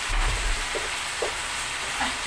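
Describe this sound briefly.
Diced potatoes frying in hot oil in a frying pan, a steady sizzle with scattered crackles.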